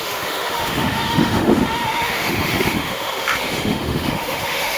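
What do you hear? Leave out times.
Traxxas TRX-4 RC crawler driving on a dirt trail: its small electric motor and gearbox whine, rising and falling with throttle, over the scrabble of its tyres.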